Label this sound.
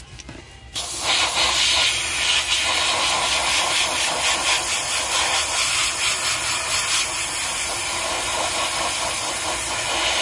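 airbrush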